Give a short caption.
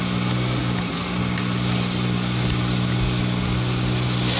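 Tree-removal work.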